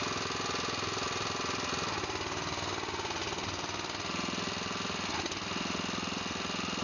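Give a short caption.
A small single-cylinder petrol engine on an ATV's front rack runs steadily, driving the hydraulic pump of a Kranman forestry crane. Its note shifts a few times as the crane lifts and swings a load of brush.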